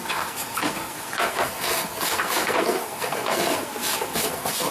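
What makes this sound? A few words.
handling noise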